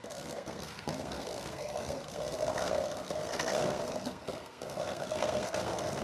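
Cordless electric hand mixer running steadily, its wire beaters whirring through cookie dough and rattling against a stainless steel bowl while creaming butter, sugar and eggs.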